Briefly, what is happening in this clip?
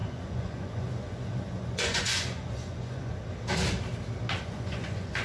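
A handful of sharp knocks and clacks at irregular intervals in a kitchen, over a steady low hum.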